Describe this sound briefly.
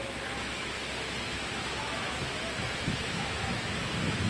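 Heavy hurricane rain pouring steadily, driven by strong wind.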